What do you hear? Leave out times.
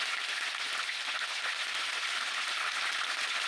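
Battered and whole squid frying in hot oil in a pan: a steady crackling sizzle with scattered sharp pops.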